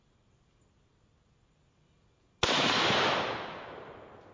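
A single shot from a Ruger American Ranch Rifle, a bolt-action in 7.62x39, a little over halfway through, its echo rolling off and fading over about two seconds.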